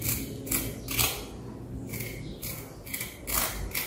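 Small knife scraping the papery brown skin off an avocado pit: a quick, uneven series of faint, short, scratchy scrapes, about two a second.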